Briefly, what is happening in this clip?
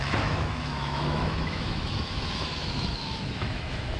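Farm tractor's four-cylinder diesel engine running hard under load while pushing soil, its low note shifting as the load changes.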